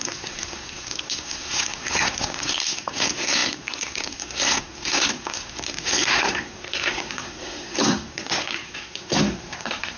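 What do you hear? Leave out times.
Pink glittery slime with small beads mixed in being squeezed and kneaded by hand: a stream of irregular sticky crackles and clicks.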